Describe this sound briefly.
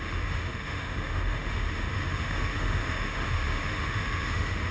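Suzuki Burgman 400 maxi-scooter on the move: its single-cylinder engine and tyres running under a steady rush of wind on the microphone.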